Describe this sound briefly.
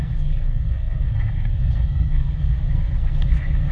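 Freefall air rushing over the camera microphone during a tandem skydive under a drogue chute: a loud, steady low rumble of wind buffeting.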